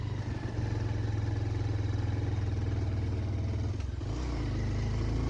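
Motorcycle engine running under load on a steep uphill climb. About three and a half seconds in its sound breaks off briefly, then its pitch rises slowly.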